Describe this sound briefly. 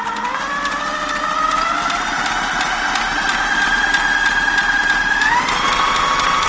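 Kenmore 1050 sewing machine with a Q-foot stitching an elastic stitch, the needle going in rapid even strokes.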